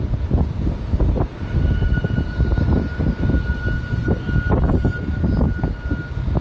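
Distant Emirates Airbus A380's four turbofan engines rumbling as it rolls along the runway after touchdown, the rumble rising and falling unevenly, with a steady high whine through the middle.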